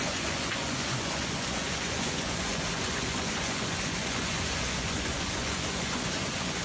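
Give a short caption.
Heavy rain pouring down steadily in a dense, even hiss.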